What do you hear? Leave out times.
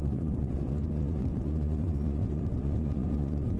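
Airbus A319-111's CFM56-5B turbofan engines at take-off thrust, heard from inside the cabin over the wing.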